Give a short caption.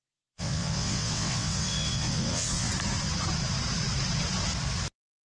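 Steady outdoor background noise: a low rumble with a thin, steady high-pitched hum over it and a few faint clicks.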